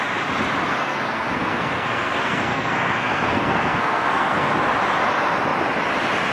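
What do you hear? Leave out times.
Jet airliner engines.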